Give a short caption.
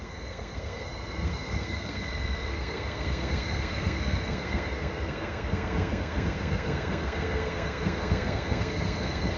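Northern Class 333 electric multiple unit passing close by on the rails.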